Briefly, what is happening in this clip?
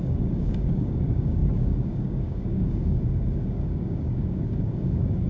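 A car driving at low speed: steady low rumble of engine and road noise.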